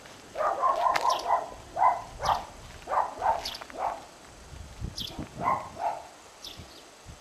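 Dog barking repeatedly: a quick run of barks about half a second in, then separate barks, stopping about five and a half seconds in.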